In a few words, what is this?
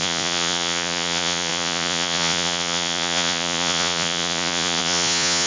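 sawmill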